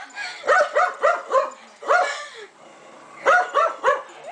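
Small dog barking repeatedly: quick bunches of short, sharp barks, with a pause of about a second in the middle.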